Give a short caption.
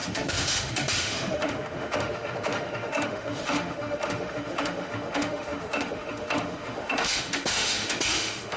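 Economy hit-and-miss stationary gas engine running, its flywheels turning: a fast, steady clicking of the valve gear and governor.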